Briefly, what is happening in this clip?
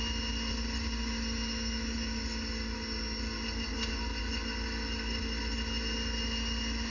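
Race car engine heard from inside the cockpit, held at steady high revs, around 6,700 rpm in fifth gear at flat-out speed.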